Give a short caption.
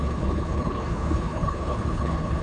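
Steady low mechanical rumble with a constant mid-pitched hum, unbroken throughout.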